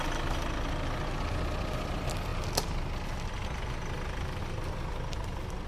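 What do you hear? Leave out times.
Mitsubishi L200 pickup's diesel engine running steadily near idle as the truck creeps over a forest track, with a few sharp clicks from under the tyres.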